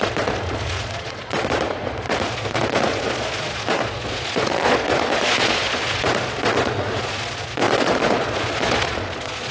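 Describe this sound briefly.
A fireworks display.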